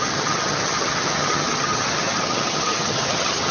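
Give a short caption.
White water of a rocky forest river rushing and cascading over boulders, a steady unbroken rush, with a thin steady high tone above it.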